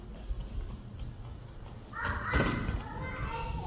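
A young child's voice calling out about two seconds in, with a single thud of a child landing a jump in the middle of it.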